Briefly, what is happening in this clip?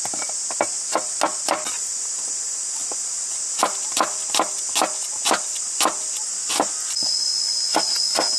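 A cleaver slicing garlic cloves and red chillies on a wooden chopping board.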